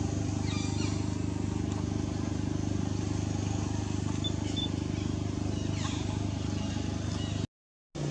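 A steady low engine hum, a motor running evenly, with a few faint high chirps over it. The sound cuts out for about half a second near the end.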